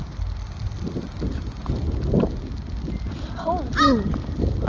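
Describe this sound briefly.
Wind rumbling on the microphone.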